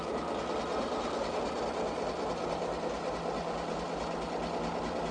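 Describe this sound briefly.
Deutz diesel engine of a 1944 Zettelmeyer road roller, just started from cold, running at a steady knocking idle.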